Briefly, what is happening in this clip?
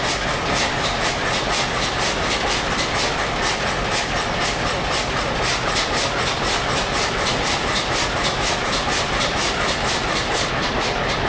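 Large old stationary multi-cylinder diesel engine running steadily, its firing strokes making an even, fast rhythmic beat over a steady low hum.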